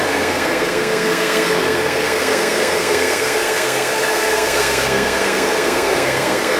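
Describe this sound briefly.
Electric cylindrical-brush carpet scrubber running steadily, its motor holding a constant hum with a couple of steady tones over the wet hiss of the brushes working shampoo foam into a rug.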